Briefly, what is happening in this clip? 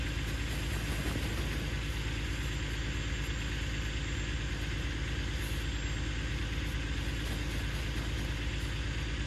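Steady low engine hum, like an idling motor, unchanging throughout.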